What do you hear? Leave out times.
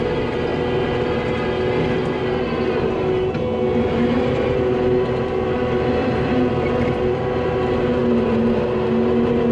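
Skid steer engine and hydraulics running steadily under load, heard from inside the cab, while it drives a power rake attachment. It makes a steady whine whose pitch wavers slightly a few times.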